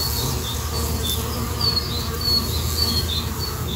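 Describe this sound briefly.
Honeybees buzzing in flight around flowers. The hum swells and fades as bees pass close.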